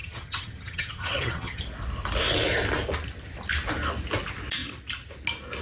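People slurping bean sprout soup from metal spoons, loudest about two and a half seconds in, with light clicks of the spoons against the bowls.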